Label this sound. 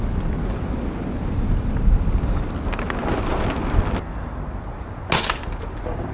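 air rifle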